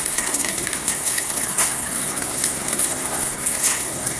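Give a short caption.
Eggs frying in hot oil in a frying pan: a steady sizzle with many small crackles and pops.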